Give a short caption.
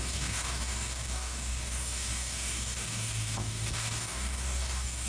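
Compressed air hissing steadily through SP 786's power reverse unit as it is exercised on air instead of steam, over a low steady hum.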